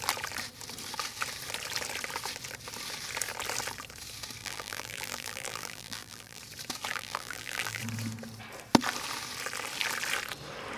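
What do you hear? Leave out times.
Hands squeezing and crumbling soaked sand-cement lumps in a basin of water.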